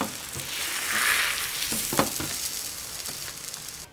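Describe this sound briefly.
Egg and chive mixture sizzling in a rectangular copper tamagoyaki pan, with a few sharp taps of wooden chopsticks against the pan.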